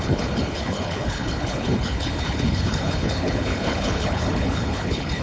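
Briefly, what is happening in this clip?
Freight train of autorack cars rolling past a grade crossing, steel wheels running on the rails with a continuous rumble and rattle.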